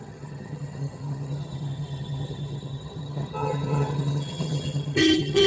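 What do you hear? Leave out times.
Vehicle horn honking.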